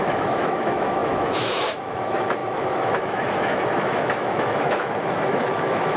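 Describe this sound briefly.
EMD GP9 diesel-electric locomotive running under way, heard from inside its cab.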